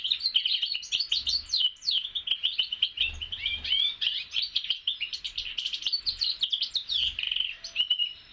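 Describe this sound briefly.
A caged canary singing long, fast runs of twittering and trilling notes, with a couple of brief pauses.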